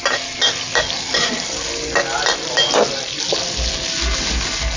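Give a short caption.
Street-food stir-frying: a metal spatula knocks and scrapes against a wok in quick, irregular strokes, the knocks ringing briefly, over a frying sizzle.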